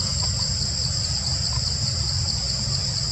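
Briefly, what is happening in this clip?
Steady, high-pitched insect chorus with a fast pulsing texture over a low rumble.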